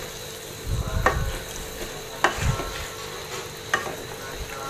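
A ladle stirring potato and ridge gourd curry in a pan while the gravy sizzles, with three sharp clicks of the ladle against the pan.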